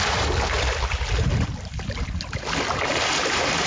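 Water splashing and churning as a dolphin feeds in the shallows, driving fish to the surface, over a low rumble of wind on the microphone.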